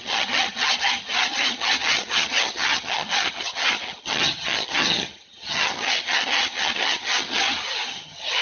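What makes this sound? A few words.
scrubbing brush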